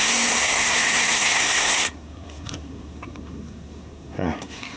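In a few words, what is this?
radio static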